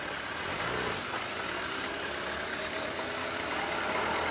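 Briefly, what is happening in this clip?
Inline-four sport motorcycle engine accelerating.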